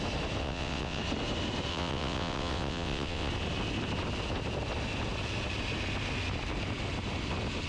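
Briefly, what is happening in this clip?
A vehicle's engine running steadily, with wind noise on the microphone.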